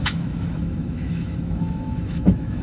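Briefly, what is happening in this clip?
Steady low cabin hum inside a parked Airbus A320 during boarding, the air-conditioning and ventilation running.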